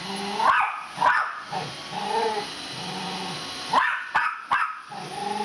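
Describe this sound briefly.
Miniature pinscher barking at a robot vacuum in repeated bursts of sharp barks, with lower, drawn-out growling between the bursts.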